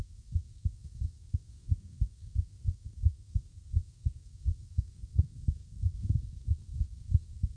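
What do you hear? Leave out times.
Human heartbeat recorded close up.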